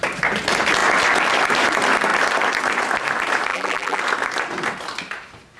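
Audience applauding, fading out about five seconds in.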